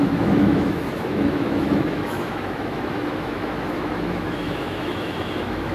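Steady background hum and hiss, like a room fan or air cooler, with a few faint handling sounds in the first two seconds.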